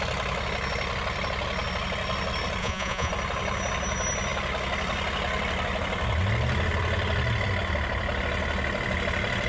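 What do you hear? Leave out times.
Diesel engine of a MAN TGS 8x8 trial truck working steadily under load on a steep dirt climb.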